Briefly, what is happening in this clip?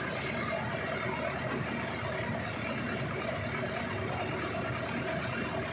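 Yanmar diesel engine of a TZCO TZ60 mini excavator running steadily while its boom is hydraulically lowered and stowed.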